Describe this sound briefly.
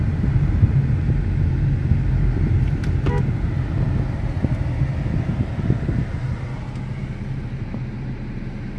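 Road and engine noise inside a moving car's cabin.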